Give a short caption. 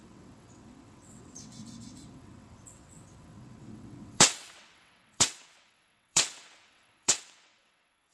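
Marlin 60 .22 semi-automatic rifle in a Badger bullpup stock firing fifteen shots.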